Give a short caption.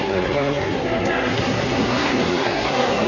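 Drag-racing Plymouth Duster with a 440 big-block V8 launching and accelerating hard down the strip. The engine climbs in pitch again and again as it runs through the gears.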